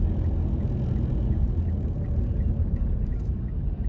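Steady low rumble of a car's engine and tyres, heard from inside the cabin while driving along a road, with a faint regular tick about three times a second.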